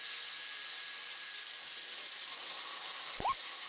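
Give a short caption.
Steady hiss of steam from a Shark Lift-Away Professional steam pocket mop (S3901) used as a handheld steamer.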